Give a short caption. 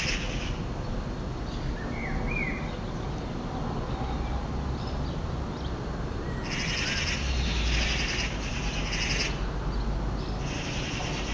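A bird calling in short buzzy trills, in groups of two or three, with a few brief chirps in between, over a steady low background rumble.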